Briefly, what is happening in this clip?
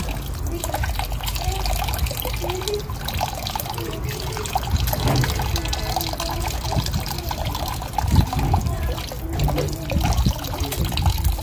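A thin stream of water trickling down into a shallow basin of water, with splashing from rose-ringed parakeets bathing in it.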